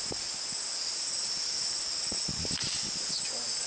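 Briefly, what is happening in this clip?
Steady high-pitched chorus of night insects.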